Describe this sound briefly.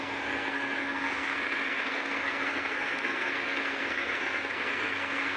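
Heavy truck's diesel engine running steadily: a constant drone with a low hum under it.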